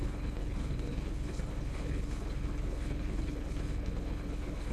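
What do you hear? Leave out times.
Diesel engine of a Scania Visionaire double-decker bus idling while the bus stands still, a steady low rumble with an even hum, heard from inside the upper deck.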